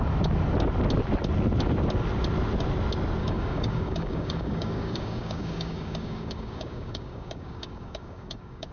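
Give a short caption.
A 125 cc motorcycle engine held at steady high revs, with wind noise on the microphone.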